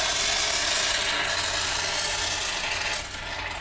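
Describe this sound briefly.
Can of expanding spray foam hissing as it is sprayed through its straw nozzle.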